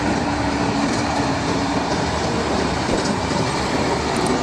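Heavy tipper dump trucks driving along a dirt haul road: a steady, unbroken rumble of diesel engines and tyres on gravel, with a low hum through the first two seconds.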